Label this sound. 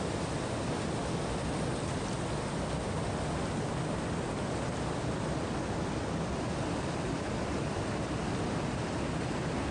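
river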